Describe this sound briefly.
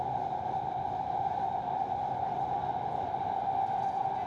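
Doha Metro train running at steady speed, heard from inside the carriage: an even, loud running noise with a strong steady mid-pitched drone.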